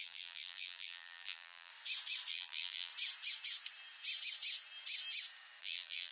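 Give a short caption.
Corded electric drill boring a row of small holes in PVC pipe, heard sped up. It comes as short, high-pitched bursts in quick succession, grouped with brief gaps between holes.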